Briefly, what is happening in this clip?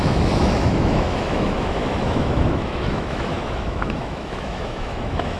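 Sea surf washing against the boulders of a rock jetty, with wind buffeting the microphone.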